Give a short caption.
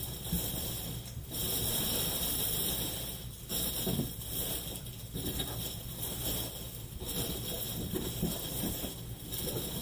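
Steady background hiss and hum with scattered faint knocks and clicks.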